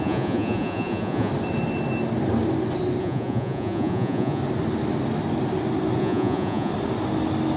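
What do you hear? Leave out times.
Heavy road-construction machinery running steadily.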